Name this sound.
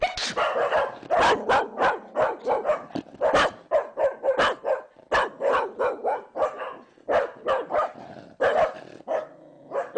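dog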